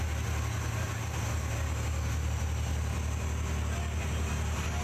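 Fishing trawler's engine running with a steady low drone.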